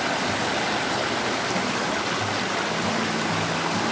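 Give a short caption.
Fast, shallow rainforest stream rushing white over rocks and boulders. It is a steady rushing that grows gradually louder as the stream is approached.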